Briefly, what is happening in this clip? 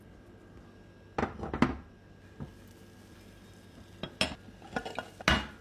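Nonstick frying pan and plate clattering: several short clusters of knocks and clinks as the pan goes back onto the gas stove's metal grate and the omelette is handled in it, over a faint steady hum.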